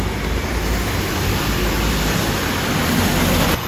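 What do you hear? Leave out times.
Street traffic.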